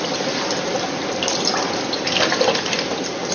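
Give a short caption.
Chicken bone broth pouring from a carton into an Instant Pot: a faint trickle and splash of liquid, with a few small drips and ticks.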